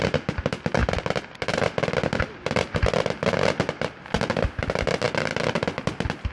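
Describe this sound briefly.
Daytime aerial fireworks going off in a rapid, dense barrage of bangs and crackling reports.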